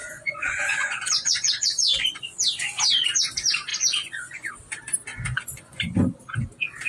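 A flock of budgerigars chirping and chattering, with a run of rapid, quick-falling high chirps in the first half and scattered calls after. A brief low thud about five and a half seconds in.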